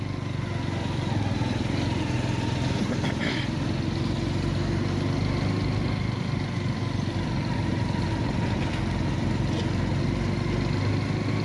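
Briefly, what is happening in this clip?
Motorcycle engine running steadily while riding, over road and wind noise.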